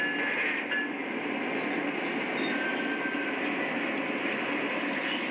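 Lionel O-gauge model diesel locomotives running on a layout: a steady diesel engine rumble from their onboard sound systems, mixed with the wheels rolling on the track.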